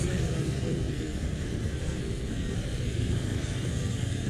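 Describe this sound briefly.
Steady street noise of vehicles and motorbikes, with faint voices in the background.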